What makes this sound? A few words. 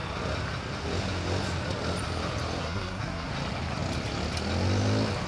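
siren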